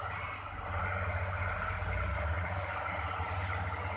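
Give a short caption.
Heavy diesel engines running steadily: a dump truck running with its bed raised to tip soil.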